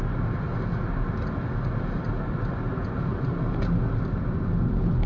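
Road and engine noise inside a moving VW Jetta's cabin: a steady low rumble that grows a little louder near the end.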